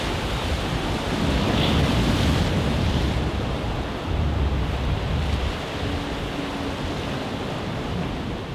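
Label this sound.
waves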